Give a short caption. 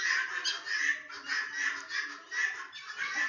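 A flock of penned pheasants calling without a break.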